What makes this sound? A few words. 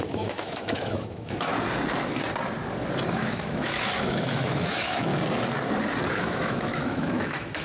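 skateboard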